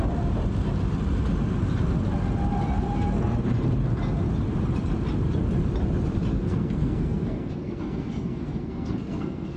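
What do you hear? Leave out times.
Small narrow-gauge diesel peat locomotive running on light track.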